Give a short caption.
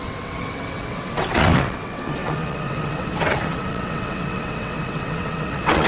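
Garbage truck running.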